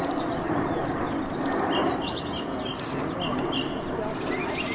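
Small songbirds chirping: a short, high trill repeats about every second and a half, with lighter chirps between, over a dense background hubbub.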